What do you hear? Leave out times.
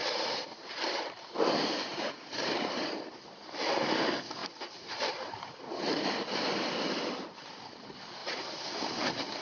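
Skis carving turns down a groomed piste.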